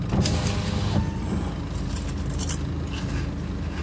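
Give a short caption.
Car engine idling, heard from inside the cabin: a steady low rumble.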